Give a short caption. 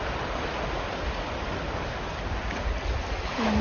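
Steady wash of sea surf on the rocks below, with wind rumbling on the microphone.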